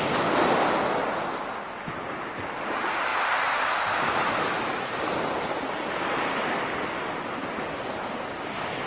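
Waves breaking on the beach: a steady wash of surf that swells about half a second in and again around three and a half seconds in, then eases off.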